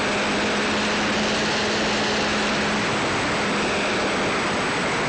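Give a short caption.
Electric motor and propeller of an E-flite Wildcat RC warbird heard from an onboard camera behind the prop: a loud, steady rush of prop wash and wind over a motor whine.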